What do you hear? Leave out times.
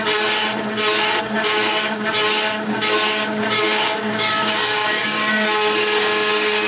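CNC mill spindle driving a ball-nose end mill through aluminium.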